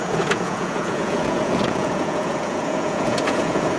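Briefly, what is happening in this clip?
Steady engine and road noise inside a moving car's cabin, with a couple of faint ticks.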